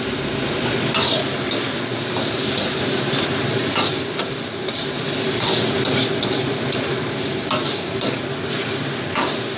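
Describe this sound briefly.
Stir-frying in a wok: pork, tofu and leeks sizzling steadily in hot oil.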